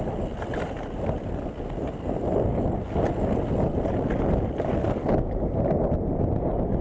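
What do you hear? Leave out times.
Wind buffeting the microphone while a Nukeproof Mega mountain bike rolls down a rough, stony track, its tyres rumbling and frame rattling, with a few sharp clicks and knocks from stones and the bike.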